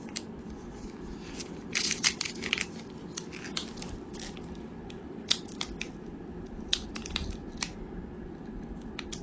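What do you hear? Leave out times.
A trading-card pack's wrapper being torn open and crinkled, in short bursts of crackling, with cards being handled. A faint steady hum runs under it.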